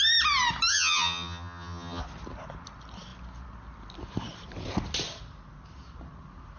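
Red rubber squeaky toy bitten by a pug, squeaking twice in the first second and a half, each squeak rising and then falling in pitch.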